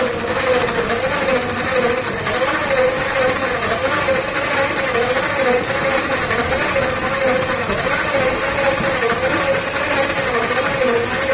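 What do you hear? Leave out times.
Steady, fast mechanical whirring with a wavering hum, unbroken throughout.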